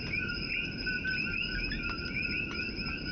Coqui Big Island Hawaii - Coqui
sound of Coqui's -tree frogs- recorded in February 2008 on east side of Big Island Hawaii ... Ten years ago they still weren't at this location, to my knowledge they are spread now throughout the island and treated as a pest...it is interesting to realise how fast a sound can ended up being a landmark, associated with certain location